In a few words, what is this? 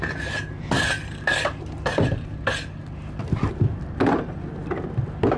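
shovel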